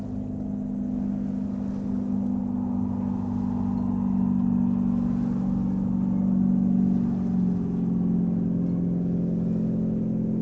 Nydri, Lefkada - Nydri Beach Atmosphere
Beach sounds Nydri, Lefkada, Greece.